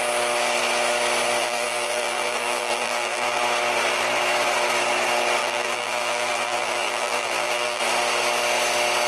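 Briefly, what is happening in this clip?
Lionel operating sawmill accessory running, a loud, steady mechanical buzz with an even hum as its mechanism carries the logs along the platform.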